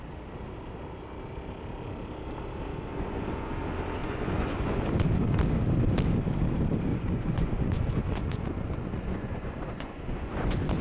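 Wind and road noise on a moving bicycle's on-board microphone, getting louder about halfway through, with a run of irregular sharp clicks and knocks in the second half.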